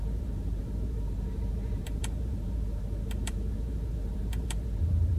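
2016 Audi TT's 2.0-litre turbocharged four-cylinder idling, with three pairs of light clicks from the drive select button. About five seconds in, the idle note steps up louder as Dynamic mode opens the exhaust valve.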